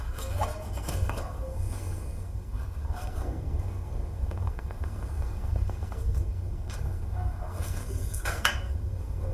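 Light clinks and taps of metal hand tools being handled against wood on a workbench, scattered and irregular, with a louder click near the end.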